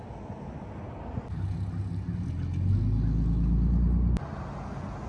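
A road vehicle's engine rumble building up nearby and rising in pitch as it accelerates, loudest for a second or so, then cut off suddenly about four seconds in.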